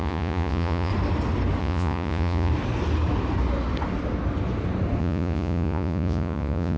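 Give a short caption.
Street traffic: road vehicles running past with a steady low engine hum and tyre noise.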